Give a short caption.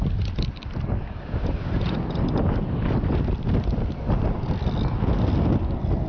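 Steady wind buffeting the microphone, with scattered clicks and knocks from the spinning reel and gear being handled.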